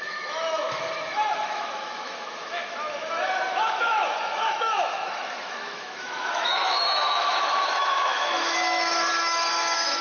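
Broadcast commentator's voice over a water polo match, swelling louder about two thirds of the way in as a goal goes in, with arena noise and a few steady held tones underneath.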